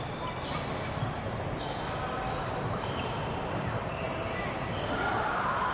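Busy indoor badminton hall: many short, high squeaks of court shoes on the wooden floor and footfalls, over a steady background of people talking.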